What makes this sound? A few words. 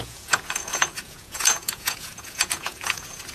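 impact wrench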